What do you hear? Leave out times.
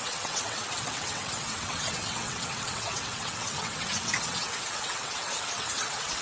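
Heavy rain falling onto a flooded road and standing floodwater: a steady, dense hiss of rain with faint scattered drop ticks.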